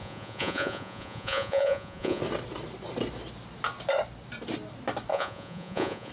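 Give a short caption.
Lumps of glowing charcoal knocking and clinking against each other and a pail as they are moved.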